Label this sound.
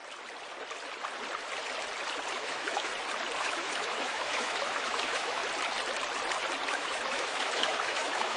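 river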